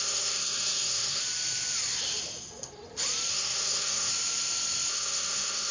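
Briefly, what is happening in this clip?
Magnetic drill's electric motor running with a steady high whine while a twist drill bores through a steel plate.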